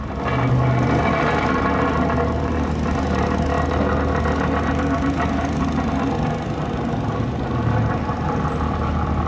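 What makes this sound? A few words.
engine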